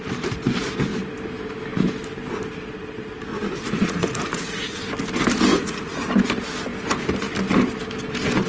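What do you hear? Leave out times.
A boxed toy in a cardboard box with a plastic window, handled and turned over in the hands: scattered taps, scrapes and rustles of cardboard and plastic.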